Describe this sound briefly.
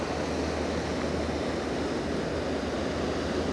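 Ocean surf breaking and washing, a steady rushing noise, with wind buffeting the microphone.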